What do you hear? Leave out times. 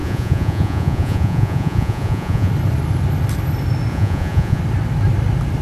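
Steady low background rumble without breaks.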